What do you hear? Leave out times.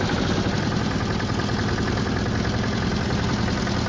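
A mini tractor's engine running steadily and loudly at low speed, close to the microphone, with a knocking beat as the tractor drives slowly over a dirt track.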